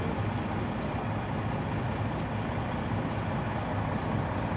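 Freightliner Classic semi-truck's diesel engine idling steadily, a continuous low rumble.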